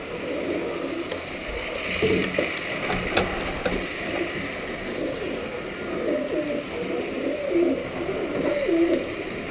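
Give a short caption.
Homing pigeon cooing.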